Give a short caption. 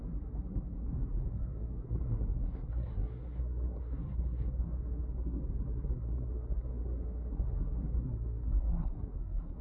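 Low, steady rumble of a car's engine and tyres heard from inside the cabin while driving on a city street, rising and falling a little with speed, with a few faint clicks.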